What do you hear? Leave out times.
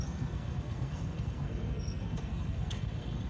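Town street traffic: a steady low rumble of passing vehicles.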